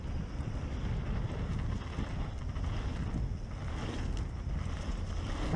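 Wind rushing over the microphone of a camera on a mountain bike riding fast down a dirt trail, with the rumble of the tyres rolling over the dirt underneath. There is a louder jolt just before the end.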